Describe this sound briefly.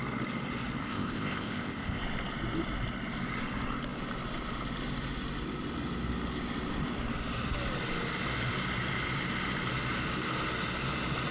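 Jet ski engine running steadily under way, with wind on the microphone and rushing water, and a few brief louder bumps.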